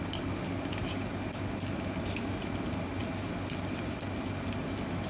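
Scottish Fold cat licking paste from a squeeze-tube cat treat: faint, irregular wet clicks of its tongue, a few a second.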